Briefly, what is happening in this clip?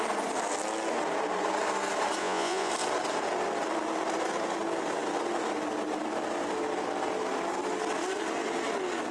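Several sports-racing car engines running at low revs in the pit lane, overlapping, their pitch wavering up and down as the cars pull away.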